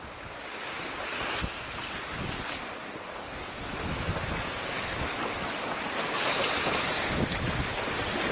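Strong, gusty wind buffeting the microphone with irregular low rumbles, over a steady rushing hiss of wind across choppy water.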